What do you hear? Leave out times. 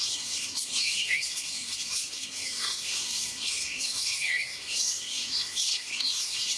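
A dense chorus of many birds chirping and twittering, high-pitched and continuous, with a few short downward-sliding calls.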